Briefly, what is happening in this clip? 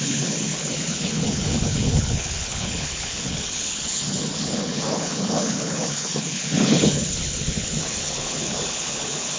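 Brazing torch with a rosebud heating tip burning with a steady hiss as it heats copper refrigerant line joints.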